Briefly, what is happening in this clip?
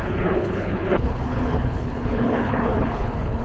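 Street traffic.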